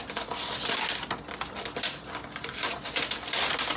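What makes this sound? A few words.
paper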